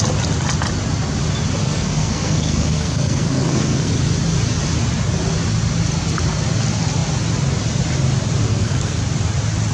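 Steady low rumble under an even hiss of outdoor background noise, with a few faint clicks about half a second in.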